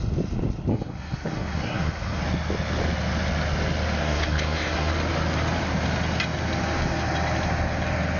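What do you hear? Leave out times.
Fendt 926 tractor's six-cylinder diesel engine running steadily under load as it pulls a Väderstad Carrier 620 disc harrow through the field, a constant low drone.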